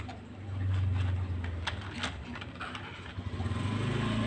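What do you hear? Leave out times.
Plastic clicks and knocks as a toy car is taken off a plastic toy car-carrier truck, with stretches of low engine-like rumble while the toy car is moved over the floor mat.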